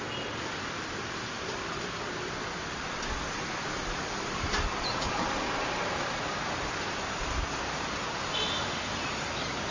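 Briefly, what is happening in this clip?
Steady road traffic noise from vehicles on the road beside the walkway.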